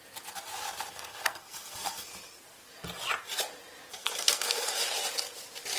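A spoon clicking and scraping in a tub of baking powder, then denser rustling from about three and a half seconds in as the rolled paper cone funnel in the bottle neck is shaken to get the powder down.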